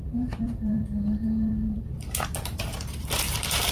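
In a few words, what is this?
packaging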